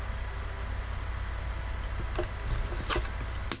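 Low steady hum with a few soft taps, then a sharper click near the end, as tarot cards are handled and one is laid on the table.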